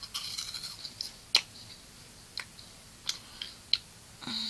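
Close-up crunching of a crisp puffed snack being chewed, heard as irregular sharp crunches with two loudest snaps at about one and a half and three and a half seconds in. A brief low hum follows near the end.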